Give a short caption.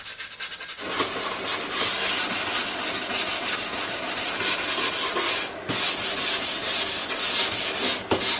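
Hand work on plywood boat panels: continuous rubbing and scraping of wood on wood, like hand sanding.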